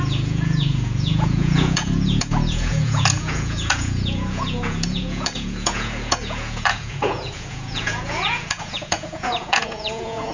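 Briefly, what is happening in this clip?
Large kitchen knife chopping the shell tips off freshwater snails on a wooden stump block: an irregular run of sharp knocks, quicker in places. The tails are cut off so the snail meat can be sucked out after cooking.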